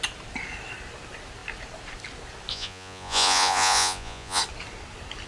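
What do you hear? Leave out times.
Person slurping udon noodles from a bowl.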